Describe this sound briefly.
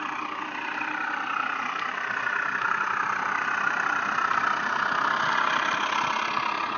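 Heljan North British 10800 model diesel locomotive's LoKsound DCC sound decoder playing the diesel engine sound through the model's small 22x13 mm speaker as it runs under power, the engine note rising and falling.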